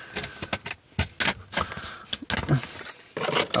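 Scattered light clicks and rattles of hands handling a small plastic toy car's battery cover, just after its screw has been tightened.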